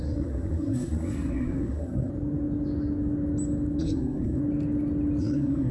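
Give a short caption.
A steady low hum with one constant tone over a rumbling background, and faint short high chirps now and then.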